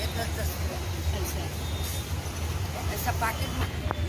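Indistinct voices of people talking over a steady low rumble of street traffic.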